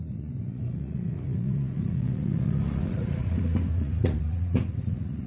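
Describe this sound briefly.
A low, steady engine-like rumble, swelling and easing.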